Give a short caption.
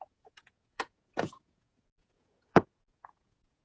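Scattered soft knocks and one sharp click from someone doing lunges on a hard floor, picked up by a webcam mic between silent gaps.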